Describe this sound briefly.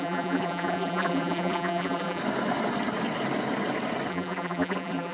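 Foam generator for foam concrete running, pushing a steady stream of foam out of its lance into a metal tub: a loud, steady rushing noise with a machine-like drone under it.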